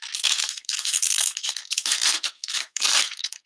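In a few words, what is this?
plastic wrapper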